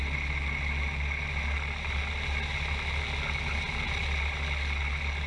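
2009 Harley-Davidson Electra Glide's V-twin engine running at a steady cruising speed: a low, even rumble under a constant rush of wind and road noise.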